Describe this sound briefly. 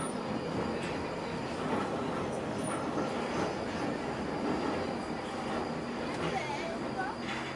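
Underground train running, heard from inside the carriage: a steady rumble of wheels and motors on the track, with a faint high whine above it.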